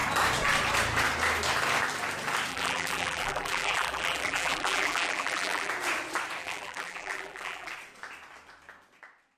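Audience applauding with dense, irregular clapping that dies away over the last few seconds.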